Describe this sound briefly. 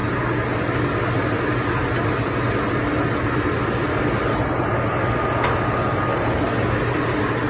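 Steady rushing hum of commercial kitchen fans.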